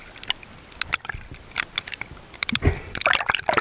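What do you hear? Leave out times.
Water splashing and bubbling around an action camera as it goes under the sea surface, with irregular knocks and gurgles while underwater.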